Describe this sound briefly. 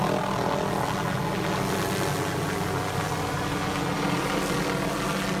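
Helicopter carrying a hanging aerial tree-trimming saw, its rotor and engine running loud and steady.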